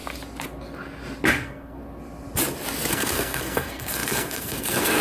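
Hands rummaging through dissolvable packing peanuts and crumpled paper packing in a cardboard box: one brief sharp rustle about one and a half seconds in, then a continuous crackling rustle from about two and a half seconds in.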